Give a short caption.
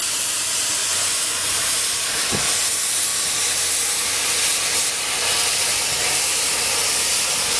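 Steady loud hiss of steam blowing from the open cylinder drain cocks of a small narrow-gauge steam tank locomotive as it moves slowly along the track. The open drain cocks are clearing condensed water from the cylinders.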